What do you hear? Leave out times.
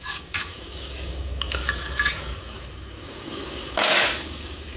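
Hammer tapping a screwdriver held as a punch against a pin in a rusty cast-iron hand plane clamped in a bench vise.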